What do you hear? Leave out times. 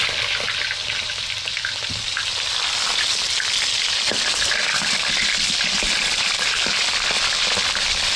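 Fish frying in hot oil in a wok over a wood fire.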